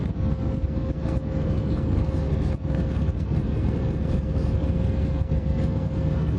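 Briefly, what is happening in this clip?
Airbus A319 cabin noise in the climb after take-off, heard inside the cabin: the CFM56 jet engines' steady, loud low roar with air rushing past, and a steady mid-pitched hum running through it.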